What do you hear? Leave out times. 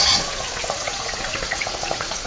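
Golgappa (pani puri) semolina dough discs deep-frying in hot oil in a steel wok.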